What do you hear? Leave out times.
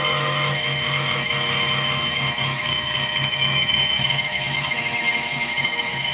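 Spindle of a Chinese 6040 CNC router driving a 6 mm four-flute carbide end mill through steel in an adaptive clearing pass: a steady whine of several high tones mixed with the noise of the cut. The raised spindle speed and shallower stepdown are still not giving a good cut.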